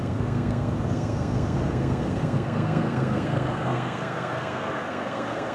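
A vehicle passing on a nearby street: a steady low engine hum that fades away after about four seconds.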